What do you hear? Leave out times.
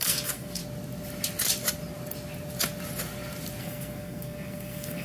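Kitchen poultry shears snipping through the bones along a Cornish game hen's backbone.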